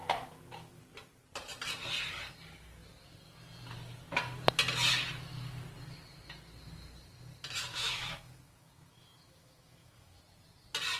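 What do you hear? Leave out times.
A spatula scraping and knocking against a steel wok as stir-fried pineapple and beef are turned and scooped out into a bowl. It comes in irregular bursts with a couple of quiet pauses, and ends in a quick run of sharp knocks.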